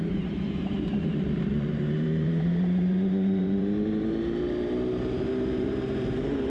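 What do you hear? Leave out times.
BMW S1000RR's inline-four engine heard from on board.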